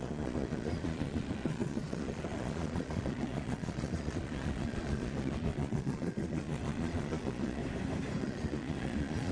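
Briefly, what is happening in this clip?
Loaded open-top trash cars of a CSX freight train rolling past, a steady rumble with the wheels clicking rapidly over the rail joints.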